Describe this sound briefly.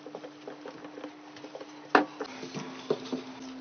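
A spatula scrapes and taps around a stainless steel mixing bowl with scattered clicks as batter is stirred. A quieter stretch follows while an apple is cut.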